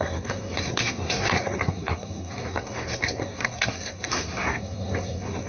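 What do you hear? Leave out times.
Irregular clicks, scrapes and rustles as old barbed wire is pulled and handled through dry brush and leaf litter, over a steady high insect drone.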